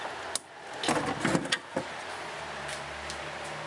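Heavy metal amplifier chassis being flipped over on a workbench: several clunks, scrapes and rattles of the metal cabinet in the first two seconds, then a steady low hum.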